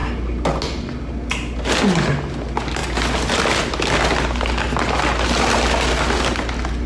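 A paper takeout bag rustling and crinkling as it is handled, after a few light clicks at the start.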